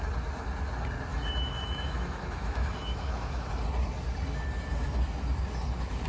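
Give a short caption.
Union Pacific diesel locomotives, a GE C45AH with EMD SD70ACE units behind it, running with a deep steady rumble.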